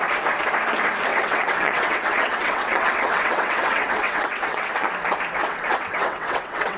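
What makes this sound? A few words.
applause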